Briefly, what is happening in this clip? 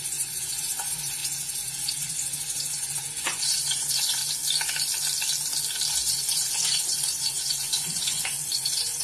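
Chopped garlic starting to sizzle in hot oil in a steel pot.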